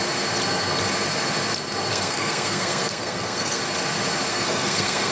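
A machine spindle running steadily while a twist drill cuts a hole into an aluminum plate, started gently without a center drill. There is a brief click about two seconds in.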